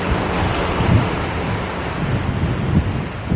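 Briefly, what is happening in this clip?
Wind buffeting the microphone over the steady rush of water from a rigid inflatable boat running fast on a river.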